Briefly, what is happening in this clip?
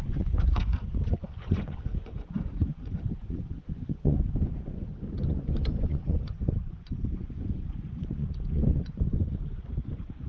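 Small boat being paddled along a slow river: irregular paddle strokes and splashes with knocks against the hull, over a low rumble of wind on the microphone.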